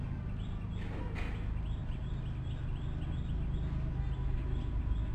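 A bird calling in a quick run of short chirps, about three a second, over the low steady rumble of a diesel locomotive approaching in the distance.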